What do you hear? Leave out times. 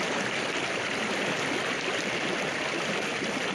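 Shallow rocky stream running steadily, water rushing and splashing over stones.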